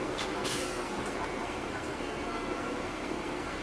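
Interior running noise of a 2009 NABI 40-SFW transit bus heard from the rear seats: its Caterpillar C13 diesel engine and engine cooling fans running steadily. A short click and a brief hiss come within the first second.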